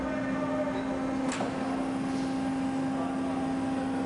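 Pines AD 35 CNC tube bender running through its cycle: its hydraulic pump and drive motor give a steady hum. A sharp click comes about one and a half seconds in, and a second, higher steady tone joins after it.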